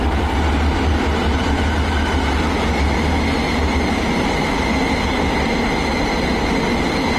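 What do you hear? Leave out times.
Inside a Be 2/4 'Tram 2000 Pony' tram under way.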